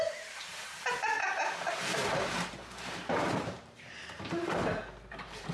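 A woman laughing in a quick run of short bursts, then cardboard scraping and rustling as the box and its cardboard packing insert are pulled apart to free a heavy Dutch oven.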